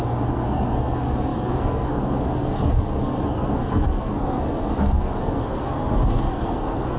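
Steady road and engine noise of a car cruising on an expressway, heard from inside the cabin: a low rumble with a faint engine hum, and four short low thumps about a second apart in the second half.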